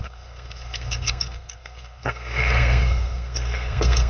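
Mostly near silence, with a few faint clicks and a sharper click a little past two seconds in, followed by about a second of faint whirring from a small electric screwdriver driving a screw into the laptop.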